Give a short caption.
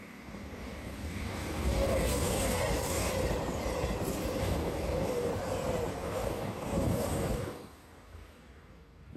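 A train passing close by.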